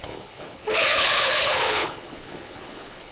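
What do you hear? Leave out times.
African bush elephants trumpeting in a shoving match at a waterhole, a sign of agitation among the jostling animals.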